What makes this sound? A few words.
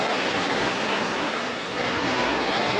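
waterfall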